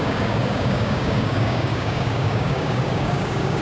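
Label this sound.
creek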